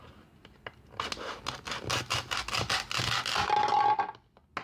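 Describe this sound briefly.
Velcro ripping as a plastic toy cabbage is pulled apart into its leaves.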